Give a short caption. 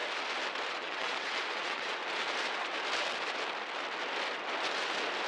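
Wind rushing over the microphone in a steady, dense noise, without a clear engine tone.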